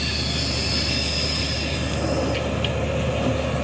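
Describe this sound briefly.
El Chepe passenger train running along the track.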